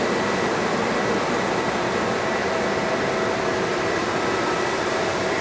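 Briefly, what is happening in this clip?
Steady ventilation hum filling a large hangar hall.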